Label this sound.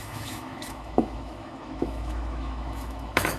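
spatula and pot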